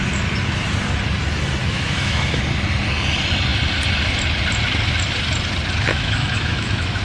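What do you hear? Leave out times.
Diesel locomotive engine running, a steady deep rumble.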